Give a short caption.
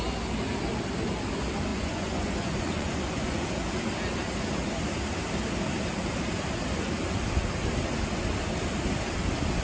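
Steady rushing of a shallow salmon river flowing over rocks, a continuous even noise that is heaviest in the low end.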